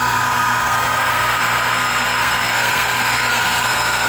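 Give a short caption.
Swiitol 18-watt diode laser engraver running as it engraves lines into MDF: a steady fan whoosh from the laser head with two faint steady high whine tones over a low hum.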